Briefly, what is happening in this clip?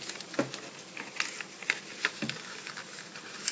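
A sheet of lined notebook paper being folded by hand into a paper airplane: rustling and crinkling.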